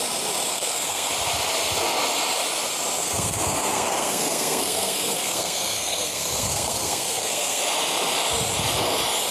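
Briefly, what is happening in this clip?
Dry ice blaster running at a low 30 PSI: a steady hiss of compressed air and dry ice pellets jetting from the nozzle onto a car's painted fender.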